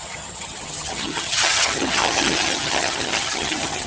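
Shallow river water splashing and sloshing irregularly around a person's legs as she wades through it.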